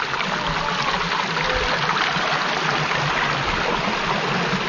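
Shallow creek water flowing steadily over flat bedrock ledges, a continuous rushing trickle.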